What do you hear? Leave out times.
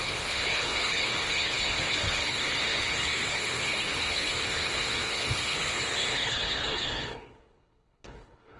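Long drag on a Horizon Arctic sub-ohm tank with a bottom turbo dual coil, fired at 40 watts.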